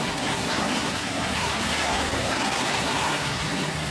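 Small waves lapping and trickling among shoreline rocks, over a steady low hum.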